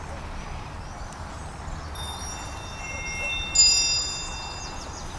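Wind chimes ringing, a few metal tones struck about two and a half seconds in and again, louder, about a second later, then fading out, with small birds chirping.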